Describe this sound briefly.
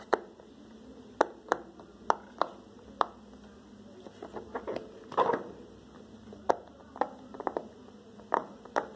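Bubbles of an orange silicone pop-it fidget toy being pushed in one after another by a finger, each giving a short sharp pop.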